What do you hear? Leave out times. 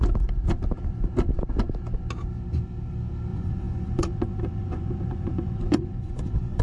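Steady hum of a running Carrier heat pump unit, with frequent clicks and knocks of hands working wires on its defrost control board.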